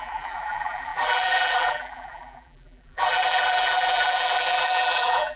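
Model BNSF diesel locomotive's horn sounding twice from its speaker: a short blast about a second in, then a longer blast of about two seconds. A steady running noise from the locomotive is heard before the first blast.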